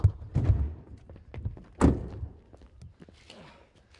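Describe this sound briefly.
Handling noise and small knocks as people climb out of a car.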